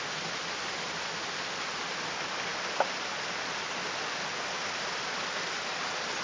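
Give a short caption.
Steady rushing of a small stream spilling over rocks, with one sharp tap late on.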